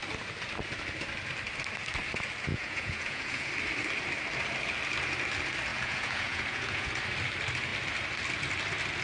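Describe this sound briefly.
HO scale model trains running on a layout: a steady rolling rush of small wheels on metal rails, with scattered light clicks at the track joints.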